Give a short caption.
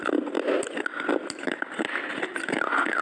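A person chewing mouthfuls of soft pineapple-vanilla cream cake: steady mouth sounds with many small clicks and smacks.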